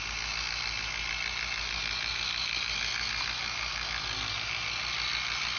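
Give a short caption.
Porter-Cable dual-action polisher with a foam pad running steadily as it spreads wax over a car's hood. Its motor whine dips and rises slightly in pitch over a steady low hum.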